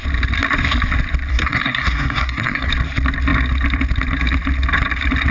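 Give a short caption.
Liteville 301 full-suspension mountain bike descending a rough, rocky singletrack at speed: dense irregular rattling and clattering of the bike over the ground, over a constant heavy rumble of wind buffeting the frame-mounted microphone.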